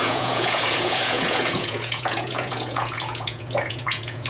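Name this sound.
bathwater splashing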